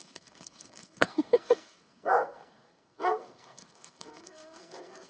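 Dogs barking: a few quick yips, then two loud barks about a second apart, with faint whining after. Underneath, the light crunching scratch of a dog digging in snow.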